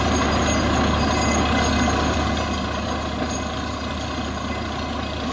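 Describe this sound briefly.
Truck-mounted borewell drilling rig running steadily while drilling, with compressed air blowing dry rock dust and cuttings up out of the bore.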